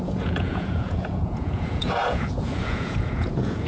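Spinning reel being cranked against a hooked catfish, its gears and drag giving small scattered clicks and creaks, with a short rushing burst about two seconds in.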